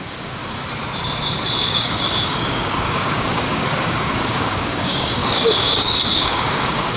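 Outdoor ambience fading in, with two stretches of high-pitched trilling calls, each about two seconds long, over a steady hiss.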